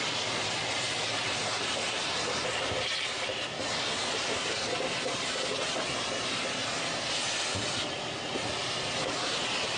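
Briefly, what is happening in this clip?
Shop vacuum running steadily, its hose nozzle sucking foam and resin dust out of a routed fin-box slot, with scattered ticks and crackles as debris goes up the hose.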